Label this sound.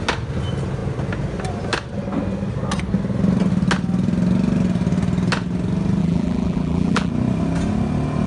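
engine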